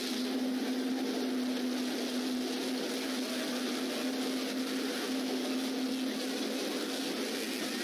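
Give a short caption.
Drag racing cars' engines running at the starting line, a loud, steady drone that holds one pitch with no launch or pass.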